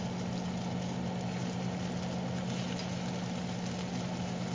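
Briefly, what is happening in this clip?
Tofu slices pan-frying in oil in a nonstick pan: a soft, even sizzle over a steady low hum, with a few light ticks as metal tongs turn the pieces.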